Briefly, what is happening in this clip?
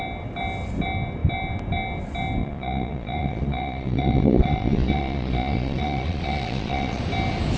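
A level-crossing warning bell rings in a steady repeating beat.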